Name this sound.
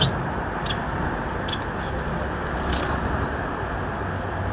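finch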